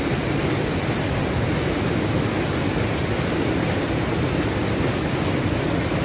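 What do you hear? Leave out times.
Canal water pouring over a drop and churning into white foam: a steady, loud rushing.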